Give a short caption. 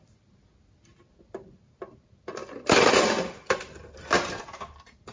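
Hands handling small toy cases and a nail polish bottle: a few scattered clicks and taps.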